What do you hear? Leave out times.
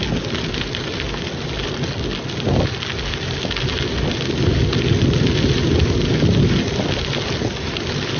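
Bicycle tyres rolling over a crushed-gravel trail: a steady crackling crunch with many small clicks. Wind rumbles on the microphone underneath.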